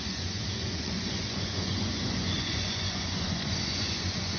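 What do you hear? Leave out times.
Coal train's cars rolling steadily past on the rails: a continuous rumble with a high rushing noise from the wheels on the track.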